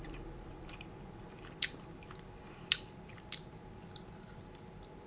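A person biting into a deep-fried, breaded mac and cheese bite and chewing it, with a few short crisp clicks and crunches over a low steady hum.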